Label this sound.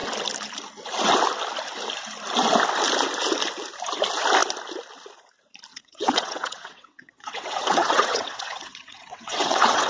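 river water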